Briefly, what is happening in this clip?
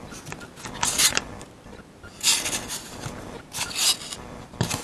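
Small knife blade cutting and scraping along the edge of a thin fruit-crate wood board: a string of short, irregular rasping strokes with brief pauses between them.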